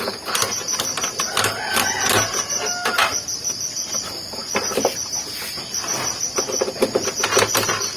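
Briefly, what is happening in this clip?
Scattered light clicks, taps and scrapes of a screwdriver and fingers on the plastic and metal frame of an opened Epson inkjet printer while screws are worked loose, one of them stubborn and not coming out.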